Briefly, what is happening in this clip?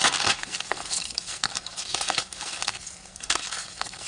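Blocks of cornstarch-loaded gym chalk crushed and crumbled between bare hands: continual dry, powdery crunching with frequent sharp cracks as chunks break apart.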